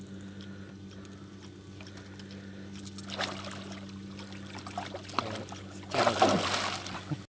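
Water splashing and swirling as a hooked peacock bass thrashes at the surface, loudest about six to six and a half seconds in, over a steady low hum. The sound cuts off abruptly just before the end.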